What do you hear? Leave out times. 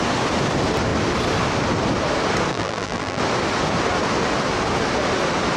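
Steady roar of white-water river rapids far below, mixed with wind on the microphone, with a few light clicks.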